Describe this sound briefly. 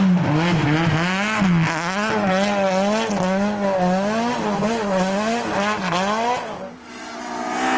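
A rally car's engine at high revs, its pitch swinging quickly up and down.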